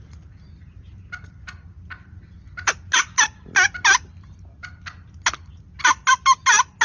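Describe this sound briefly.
Wild turkey calling.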